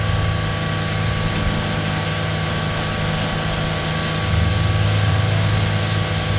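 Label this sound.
motor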